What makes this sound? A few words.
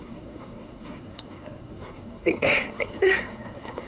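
dog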